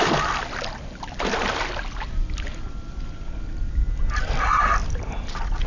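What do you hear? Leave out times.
Kayak paddle dipping and pulling through the water.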